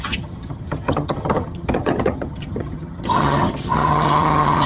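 Light taps and footsteps on a boat deck, then about three seconds in a steady mechanical buzz starts, breaks off briefly and carries on.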